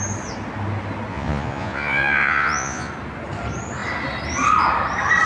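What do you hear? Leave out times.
A domestic cat meowing a few times.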